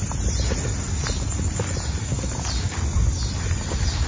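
Footsteps walking along a dirt and grass trail: soft, evenly paced steps.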